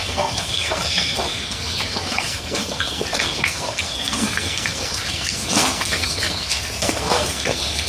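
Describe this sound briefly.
Domestic pigs feeding from bowls: grunting, with many short wet clicks and knocks of chomping and bowl contact.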